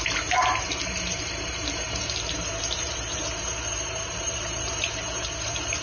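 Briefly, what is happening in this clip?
Bathroom sink faucet running steadily, its stream pouring into the open beak of a rubber chicken toy and splashing into the basin.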